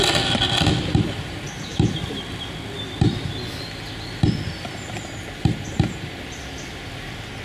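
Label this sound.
crowd ambience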